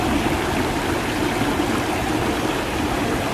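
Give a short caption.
A shallow rocky stream rushing steadily over stones, a constant watery hiss.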